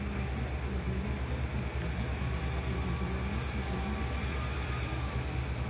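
Heavy diesel engine idling steadily, an even low throb with no change in speed.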